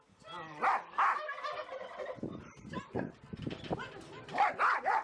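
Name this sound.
dog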